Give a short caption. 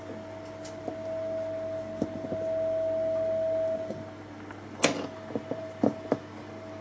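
A steady electric tone from an amplifier-driven wire coil setup.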